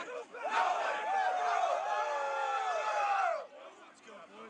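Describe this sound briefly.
Rugby team shouting a pre-match war cry in a huddle.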